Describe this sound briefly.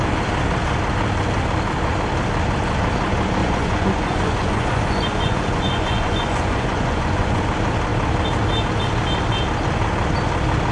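Heavy truck engine running steadily under load, a continuous low rumble.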